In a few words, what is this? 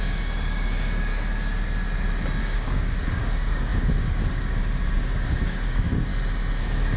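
excavator engine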